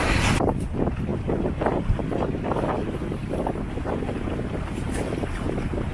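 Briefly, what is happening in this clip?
Wind buffeting the microphone beside choppy open water: a steady low rumble that surges in gusts.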